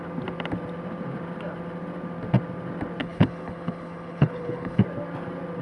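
A few sharp, isolated clicks at a computer, over a steady electrical hum.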